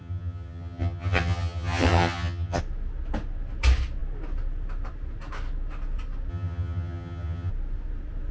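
A few sharp knocks and clicks with a short rustle, the sound of parts and tools being picked up and handled, over a steady low hum.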